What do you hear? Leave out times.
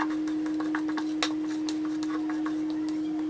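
Silicone spatula scraping and tapping against a plastic mixing bowl as thick cake batter is scraped out into a tin: faint scattered light clicks.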